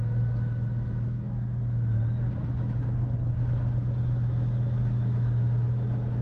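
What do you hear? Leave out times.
Shantui bulldozer's diesel engine running steadily while it pushes sand: a loud, constant low hum with fainter steady tones above it.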